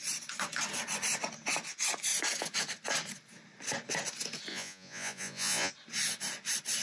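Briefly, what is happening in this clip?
Small ink pad rubbed and dabbed along the edges of cardstock strips, a quick series of short scraping strokes that come in clusters.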